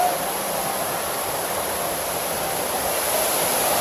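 Steady wash of water noise in an indoor children's wading pool, with the water rippling and lapping.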